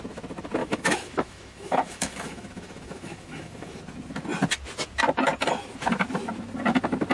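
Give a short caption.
Long Torx screwdriver working the recessed case screws out of a Macintosh SE's plastic back.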